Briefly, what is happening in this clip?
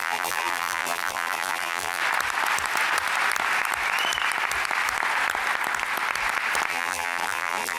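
Large congregation applauding steadily.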